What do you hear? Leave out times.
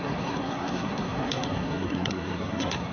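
Plastic wiring-harness clips and connectors on a Toyota 1GR-FE V6 clicking as they are worked loose by hand: a few short sharp clicks.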